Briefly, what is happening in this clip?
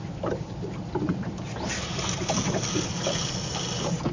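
Water lapping and small ticking knocks against an aluminum boat hull.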